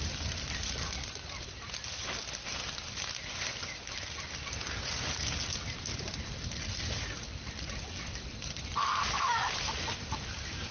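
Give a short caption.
Chickens clucking.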